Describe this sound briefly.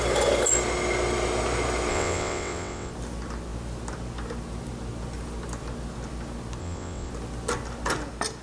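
Bench drill press running and drilling a clearance hole through a metal plate.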